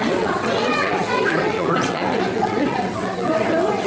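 Congregation chatting, many overlapping voices with children among them, in a large reverberant room.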